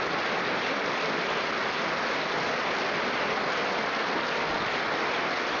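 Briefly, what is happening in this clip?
Large concert audience applauding, dense and steady clapping that neither builds nor fades.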